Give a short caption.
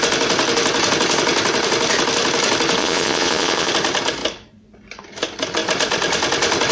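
Domestic sewing machine stitching a seam through layered cloth, its needle mechanism running in a rapid, even clatter.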